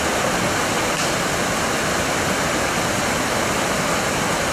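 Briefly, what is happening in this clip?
Strong stream of water gushing out of the tunnel beneath an old stone water mill and splashing down over rocks: a steady, even rushing of falling water.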